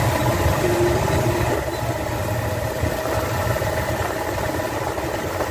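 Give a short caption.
Car engine idling steadily with the air-conditioning compressor running as refrigerant from a can is charged into the system.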